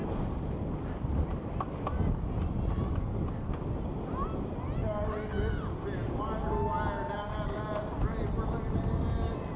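Wind buffeting the microphone of a helmet-mounted action camera on a BMX rider riding fast down a dirt track, with a steady low rumble. Voices calling out can be heard faintly from about four and a half seconds in to nine.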